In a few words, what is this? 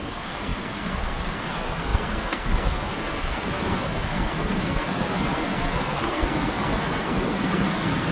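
stream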